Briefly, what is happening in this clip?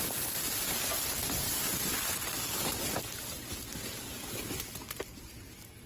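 Clear plastic trash bags crinkling and rustling as gloved hands grab and shift them, in irregular bursts with a few sharper crackles.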